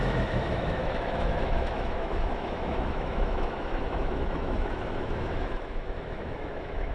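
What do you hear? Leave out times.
Diesel engine of a 1983 Peterbilt 359 semi truck running as the truck is driven out and rolls up.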